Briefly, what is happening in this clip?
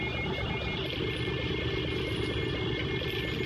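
Heavy diesel machinery engine running steadily.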